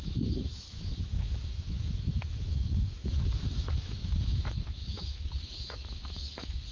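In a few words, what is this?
cicadas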